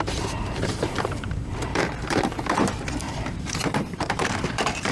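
Boxed action figures being handled on a store shelf: irregular clicks and knocks of plastic packaging, with a sharper knock about two seconds in and a cluster near the end.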